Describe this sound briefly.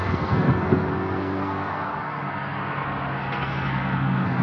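Road traffic: car engines running and tyres hissing on asphalt.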